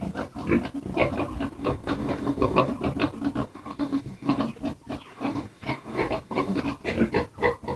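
Piglets grunting: many short calls in quick succession, one after another without a break.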